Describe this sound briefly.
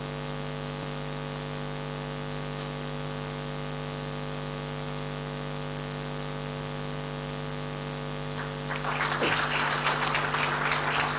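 A steady low hum made of several fixed tones, with no change in pitch or level.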